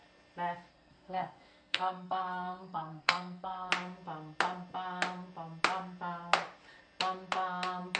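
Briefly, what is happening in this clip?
A woman sings a syncopated short-long-short rhythm on a repeated 'bum' syllable, held on one steady pitch, over a steady beat of sharp hand taps.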